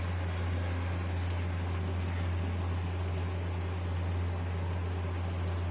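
A steady low hum with an even hiss above it, unchanging throughout.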